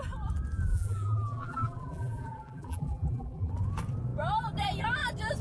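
Police siren heard from inside a moving car: a slow wail that falls over about three seconds and starts rising again about three and a half seconds in, over low road rumble. Excited voices break in near the end.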